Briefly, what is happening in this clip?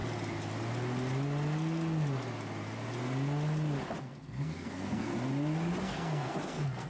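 Rock buggy's engine revving up and dropping back again and again as it crawls up a boulder ledge.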